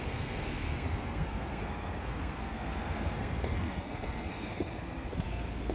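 Steady rumble of city street traffic, with a few faint clicks in the second half.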